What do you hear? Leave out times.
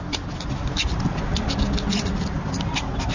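Kitchen knife peeling and slicing a firm guava, with many short crisp clicks and scrapes as the blade cuts through the skin and flesh.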